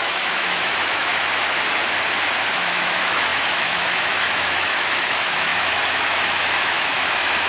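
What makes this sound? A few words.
waterfall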